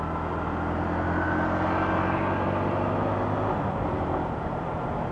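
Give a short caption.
Motorcycle engine running steadily while riding at road speed, heard from the rider's position with road and wind noise.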